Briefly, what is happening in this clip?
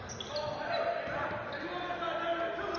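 Live basketball game in a gym: the ball bouncing on the hardwood court amid voices of players and spectators, echoing in the large hall.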